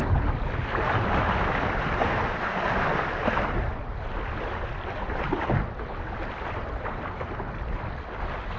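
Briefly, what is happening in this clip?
Wind buffeting the microphone in uneven gusts over a rush of water along a boat under way.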